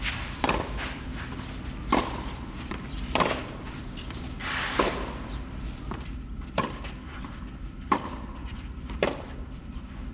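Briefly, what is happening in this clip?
Tennis ball rally on a clay court.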